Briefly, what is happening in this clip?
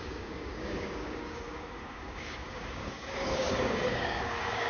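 An RER D double-deck Z2N electric train pulls out, its traction motors whining and rising in pitch as it gathers speed.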